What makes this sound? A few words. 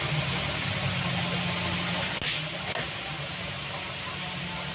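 knife chopping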